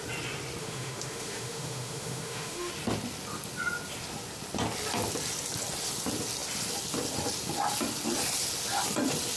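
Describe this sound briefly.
Chopped onion and masala frying in a pan, sizzling steadily while a wooden slotted spatula stirs and scrapes it.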